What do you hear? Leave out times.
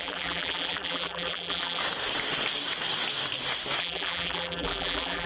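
Applause from a gathering of people: many hands clapping together at a steady level.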